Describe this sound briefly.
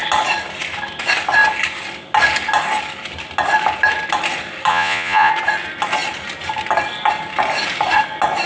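Wooden spatula stirring dried red chillies and cashew nuts in a nonstick pan as they dry-roast on low flame.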